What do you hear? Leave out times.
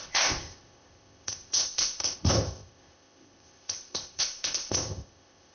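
Hands clapping and slapping in a two-person hand-clapping game.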